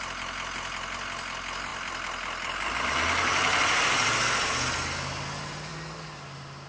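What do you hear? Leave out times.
Tractor engine running steadily with a deep hum.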